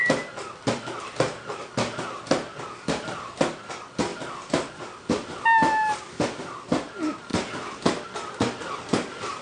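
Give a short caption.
Toy humanoid robot walking on carpet, its motors and gears clicking in a steady rapid rhythm.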